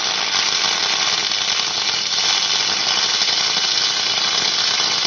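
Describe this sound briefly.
MIG welding arc from an R-Tech MIG180 inverter welder's spool gun, running 1 mm aluminium wire on 6 mm aluminium plate.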